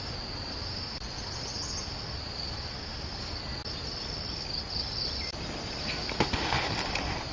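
Steady high-pitched chorus of insects such as crickets, with a brief rustle about six seconds in.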